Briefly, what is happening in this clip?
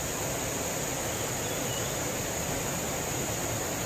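Fast river rapids rushing steadily over rocks, with a steady high-pitched insect drone from the forest.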